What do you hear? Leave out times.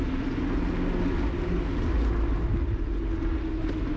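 Riding noise of an Apollo Explore electric scooter on city streets, picked up by a camera on its handlebars: a steady low rumble of wind and road with a steady hum held throughout.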